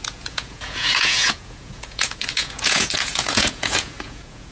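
Plastic shrink-wrap being peeled off a cardboard phone-case box, with a short tearing hiss about a second in. Then comes a quick run of crinkles and clicks as the box is opened and the silicone case is taken out.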